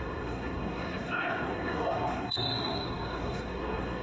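A referee's whistle gives one high, steady blast of about a second, a little past the middle, restarting the wrestlers from the neutral position after an escape. Just before it, voices call out over the background noise of a large hall.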